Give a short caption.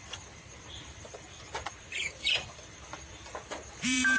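A flock of small parrots, lovebirds and budgerigars, chirping.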